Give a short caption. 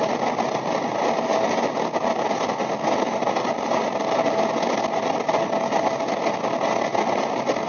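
A 0 Series Shinkansen running at speed through a tunnel, heard inside the carriage as a loud, steady rumble. A faint whine in it slowly fades and drops a little in pitch.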